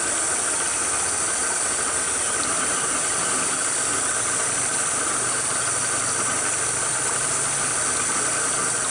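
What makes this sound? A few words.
insects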